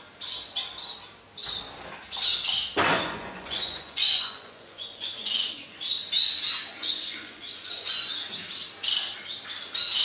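European goldfinches chirping and twittering in a busy run of short, high calls, with a single brief thump about three seconds in.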